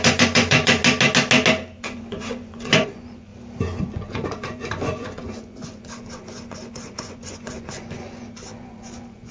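Small hammer rapidly tapping a flathead screwdriver set against the toilet tank's big plastic nut, about nine even taps a second, to knock the nut loose; the tapping stops about one and a half seconds in. Then comes a single knock about two and a half seconds in, and faint rubbing as the loosened plastic nut is turned off by hand.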